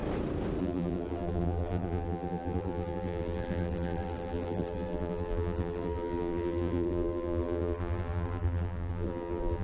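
Racing kart engine running hard, its pitch slowly climbing, then dropping about seven and a half seconds in and rising again near the end. Heavy wind noise on the onboard microphone.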